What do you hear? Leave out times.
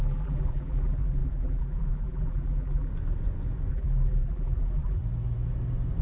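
Road noise inside a moving car's cabin: a steady low rumble of engine and tyres.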